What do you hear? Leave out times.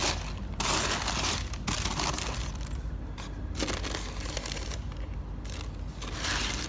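Tissue paper wrapping inside a sneaker box rustling and crinkling as it is handled and pulled back, in several irregular bursts.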